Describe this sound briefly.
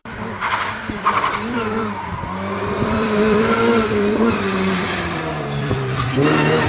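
Rally car engines at high revs, the pitch rising and falling as the cars accelerate, shift gear and lift off.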